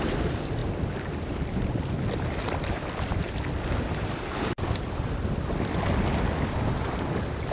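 Sea waves washing against a rocky shore, swelling and ebbing, with wind buffeting the microphone. The sound cuts out for an instant about four and a half seconds in.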